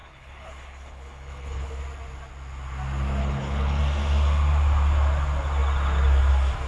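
Low rumble of a motor vehicle's engine, growing louder over the first three seconds and then running steadily.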